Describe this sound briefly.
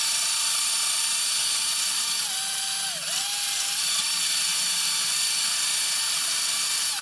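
Cordless drill spinning a cloth buffing wheel against a rusty pocket-knife blade: a steady motor whine whose pitch dips briefly several times, broken by a few sudden short gaps.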